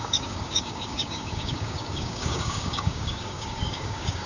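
Repeated short, high chirps, about two a second, from a small animal over a low rumble of wind.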